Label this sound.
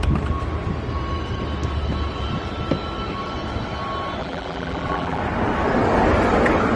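vehicle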